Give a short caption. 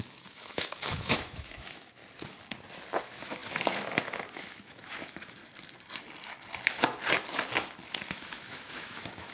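Packaging being crumpled and torn open by hand: irregular crinkling and crackling.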